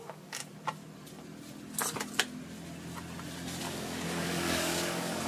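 A few light plastic clicks and knocks as a table fan's motor housing is handled. From about halfway through, a motor vehicle's engine swells louder, peaks and begins to fade, as in a vehicle driving past.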